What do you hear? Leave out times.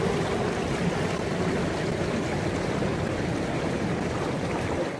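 Shallow mountain river rushing steadily over boulders in white-water rapids, water churning and pouring around the rocks.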